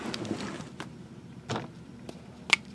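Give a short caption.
Shrink-wrapped cardboard trading-card boxes handled and restacked: irregular knocks and scrapes as boxes are set down and slid into place.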